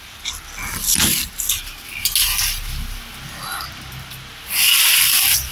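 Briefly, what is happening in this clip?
Dry rustling of coconut palm fronds in short bursts as a climber moves up through them.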